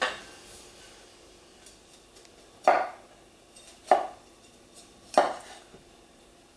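Four sharp knocks of a kitchen knife on a wooden cutting board, about a second apart, as broccoli is cut into florets.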